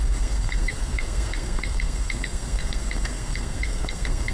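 Apple iPad on-screen keyboard key clicks as someone types fast: a slightly irregular run of short, identical ticks, about five a second, starting just under a second in.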